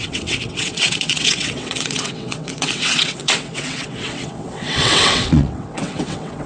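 Handling noise from a sheathed knife and a nylon backpack: rustling fabric and light clicks, with a sharp click about three and a half seconds in and a soft thump a little past halfway as the knife is set down on the table.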